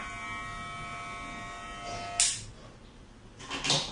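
Wahl Super Taper electromagnetic hair clipper running with a steady buzz, then switched off with a click about two seconds in. A few small handling knocks follow near the end.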